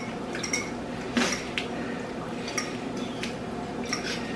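Metal forks clinking and scraping against bowls while twirling noodles: about half a dozen light, irregular clinks.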